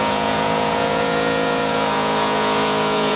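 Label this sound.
truck engine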